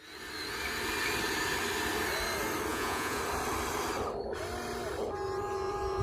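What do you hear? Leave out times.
Huina 1550 RC excavator's electric motors and gearboxes whining as the arm digs and swings, the pitch rising and falling briefly now and then.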